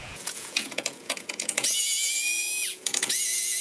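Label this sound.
electric screwdriver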